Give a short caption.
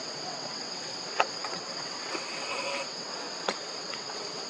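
Steady high-pitched drone of insects, two held tones, with a few faint ticks.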